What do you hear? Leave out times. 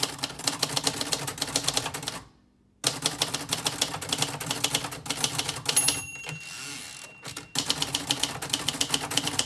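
Fast typing on a 1975 Royal Custom III manual portable typewriter: a dense run of key and typebar clacks, broken by a few short pauses.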